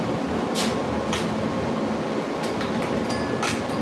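Steady low room noise with a faint hum, broken by a few brief soft clicks and rustles.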